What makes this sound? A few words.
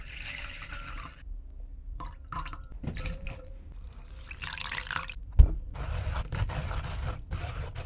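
frying food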